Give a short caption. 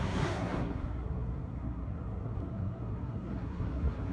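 Tractor-trailers on a highway: tyre and engine noise swells and fades as trucks pass.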